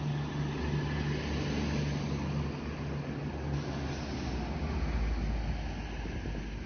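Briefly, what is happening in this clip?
V/Line VLocity diesel multiple unit passing along the platform, its underfloor diesel engines running with a steady low drone.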